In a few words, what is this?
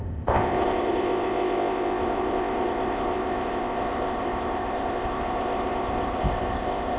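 air compressor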